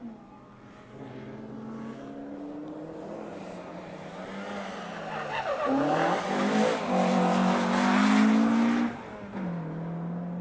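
Rally car, a Peugeot 205, approaching and revving through a tyre chicane, its engine note rising and falling as it brakes and accelerates, with tyre squeal and scrabbling at its loudest in the middle. The sound drops suddenly near the end as the car lifts off and moves away.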